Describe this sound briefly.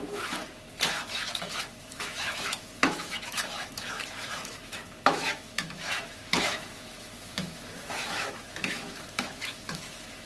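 Spatula scraping and knocking against a nonstick frying pan while stir-frying scrambled egg, tofu and ham, over a steady sizzle.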